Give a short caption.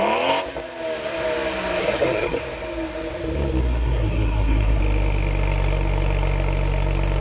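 BMW 135i's turbocharged 3.0-litre inline-six on its stock exhaust.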